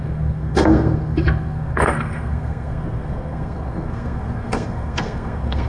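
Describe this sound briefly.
A metal hinge and small tools handled on a wooden workbench: about a dozen scattered clicks and knocks, a few with a short metallic ping, over a steady low hum.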